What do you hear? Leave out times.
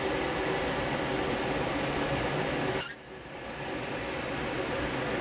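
Small aircraft rolling fast across a grass airfield: a steady rush of wind and the rumble of the wheel over the turf, seen from the cockpit.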